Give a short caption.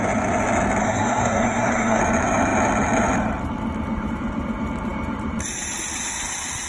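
Tines of a metal fork held against the close-set grooves of a stone workpiece spinning on a stone lathe, giving a loud, steady rasping buzz.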